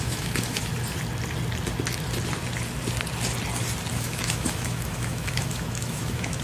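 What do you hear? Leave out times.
Several puppies lapping and licking soft weaning mush off a plate: scattered small wet clicks and smacks over a steady low hum.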